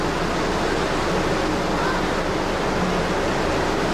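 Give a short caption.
Steady rushing of water churned up around a cargo ship's hull in a canal lock, with a low rumble underneath.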